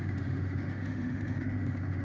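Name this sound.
engine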